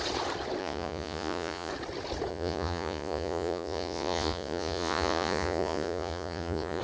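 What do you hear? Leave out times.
Hobie Outback kayak hull pushing through wind-driven chop, water slapping and splashing at the bow, with wind buffeting the microphone.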